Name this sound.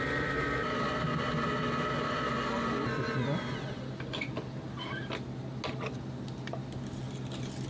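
stand mixer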